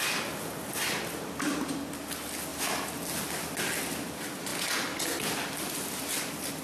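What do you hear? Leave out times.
Paint being swept and splashed onto a canvas.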